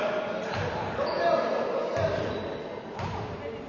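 A basketball bouncing on a gym's hardwood floor, a few thuds about a second apart, with indistinct voices echoing in the hall.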